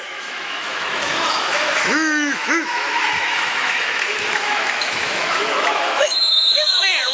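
A basketball dribbled on a gym's hardwood floor during a youth game, with voices calling out over the steady noise of the hall.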